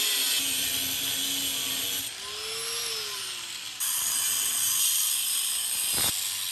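Angle grinder with a thin cut-off wheel cutting through the steel frame castings of a Harley-Davidson Shovelhead swingarm frame, a loud hissing cut. The cut eases off a little over two seconds in, the motor's pitch rising and falling, then the wheel bites in loud again about four seconds in.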